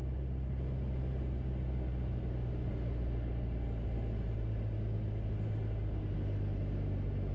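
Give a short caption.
Steady low drone of a small piston airplane's engine and propeller heard inside the cockpit during a descending approach.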